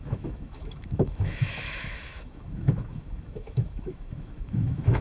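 Choppy sea water slapping and knocking against the hull of a small open fishing boat, with wind on the microphone. A brief rushing hiss comes about one and a half seconds in and lasts about a second.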